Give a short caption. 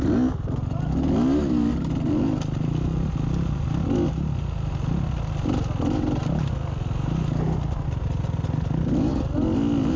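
Beta 250RR enduro motorcycle engine heard from the rider's position, revving up and falling back again and again as the throttle is worked over rough ground. Scattered knocks and clatter come through as the bike rides over rocks.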